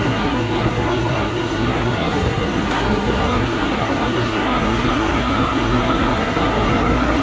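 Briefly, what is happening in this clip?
Bombardier R179 subway car running along the track, heard from inside the car as a steady rumble.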